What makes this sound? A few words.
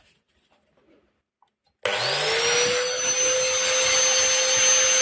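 angle grinder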